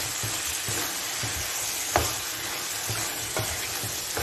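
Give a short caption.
Mutton in green masala sizzling in oil in a nonstick pan while being stirred with a spatula, with frequent scrapes and clicks of the spatula against the pan.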